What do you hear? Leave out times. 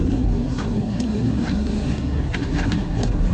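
Steady low rumble of a car cabin while driving: road and engine noise, with a few faint clicks.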